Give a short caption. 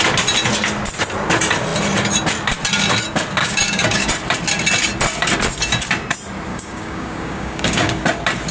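Automatic rebar stirrup bending machine running, steel rod rattling and clinking through its straightening and feed rollers in a dense, fast clatter of metallic ticks.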